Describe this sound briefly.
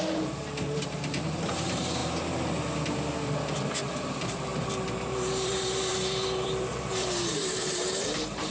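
W130 wheel loader's diesel engine running as the machine drives.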